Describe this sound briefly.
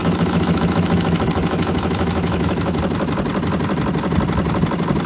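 Blackstaff steeple compound steam engine running fast with a rapid, even mechanical beat.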